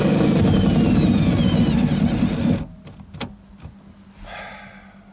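Cordless drill spinning a hex-head self-drilling, self-tapping screw through the sheet metal of a classic Mini's cross member and floor: the motor runs with the point cutting its own hole, a thin squeal falling in pitch, for nearly three seconds, then stops suddenly as the screw pulls the panels tight, followed by a single click.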